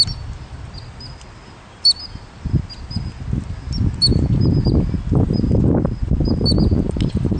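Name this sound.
ground squirrel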